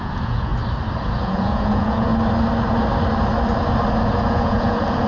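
Traeger pellet grill being started: a few faint clicks, then about one and a half seconds in its motor comes on with a steady low hum, over a steady background rumble.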